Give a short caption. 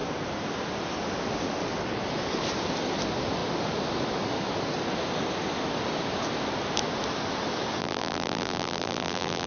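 Steady, even wash of ocean surf breaking on a sandy beach.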